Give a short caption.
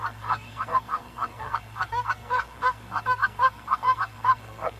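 Geese honking in quick repeated calls as they fly past.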